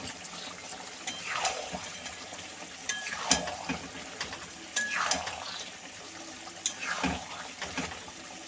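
Metal spatula stirring a thick, simmering vegetable curry in a metal kadai: four slow, wet scraping strokes against the pan, with a few small clicks of metal on metal.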